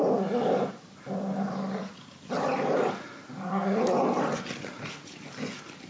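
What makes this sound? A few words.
dog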